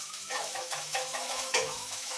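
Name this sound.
frying pan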